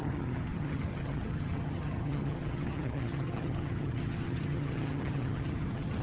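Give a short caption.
Motorcycle engine running steadily under way, its note shifting a little as the throttle changes, with wind rushing over the microphone.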